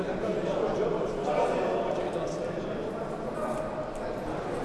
centre de détention de Loos